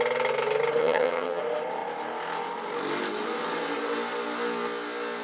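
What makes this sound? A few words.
bench grinder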